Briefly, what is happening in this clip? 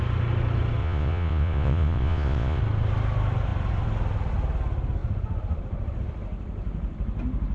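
Honda Super Cub C125's single-cylinder four-stroke engine and exhaust running while riding on the road, with wind and road noise.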